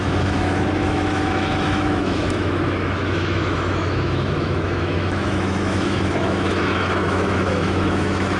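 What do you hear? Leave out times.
Diesel engine of a tracked demolition excavator running steadily while its arm works in brick rubble.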